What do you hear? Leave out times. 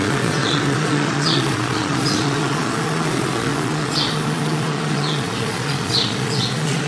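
Small birds chirping in short, high calls, scattered irregularly, over a steady low hum.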